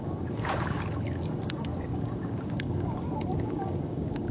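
Shallow seawater lapping and trickling, with a brief splash-like rush just under a second in and small scattered ticks, over a low steady rumble.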